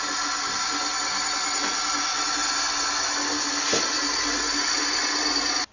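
A small electric motor running with a steady, high-pitched mechanical whine made of several fixed tones. It cuts off abruptly about five and a half seconds in.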